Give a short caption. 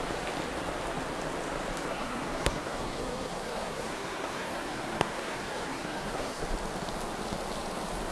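Steady rain falling, an even hiss with a few faint clicks.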